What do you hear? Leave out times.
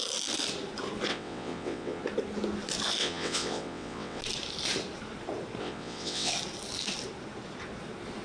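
Glued-on outsole being pried and torn off a boot, with scattered tearing sounds and sharp knocks.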